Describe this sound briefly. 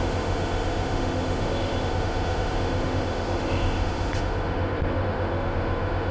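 Steady electric motor hum with a buzzy edge, with a few light clicks of a plastic ampoule being handled.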